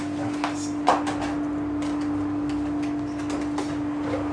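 A few light clicks and knocks, the sharpest about a second in, over a steady low hum.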